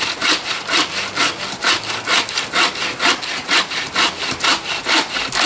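Hand saw cutting through a dry, dead branch in quick, even rasping strokes, several a second, which stop near the end.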